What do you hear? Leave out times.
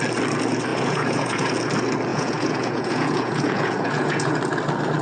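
A row of rotary rock tumblers running, Thumler's Tumbler machines among them: a steady motor hum with the rocks and media churning and ticking inside the turning barrels.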